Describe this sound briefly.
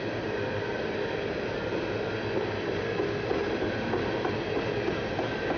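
Empty coal cars of a BNSF coal train rolling steadily past, steel wheels running on the rails in a continuous rumble and rattle.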